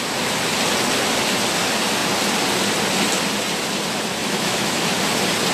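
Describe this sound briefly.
Heavy downpour with rainwater gushing and splashing as runoff, a steady rushing noise that dips briefly a few times.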